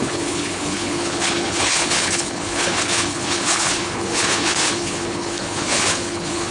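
Siberian husky tearing at a toilet paper roll with its mouth and paws: a run of short paper rustles and rips over a steady low hum.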